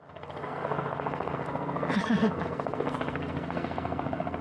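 Helicopter flying: a steady engine-and-rotor drone with a rapid, regular beat.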